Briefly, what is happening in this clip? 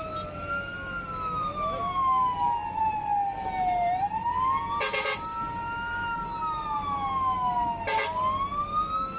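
Fire engine siren wailing in slow rising and falling sweeps.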